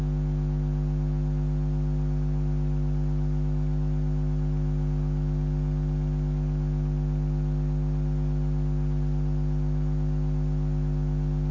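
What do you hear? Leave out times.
Steady electrical mains hum: a low buzz made of several constant tones that never changes, with no other sound over it.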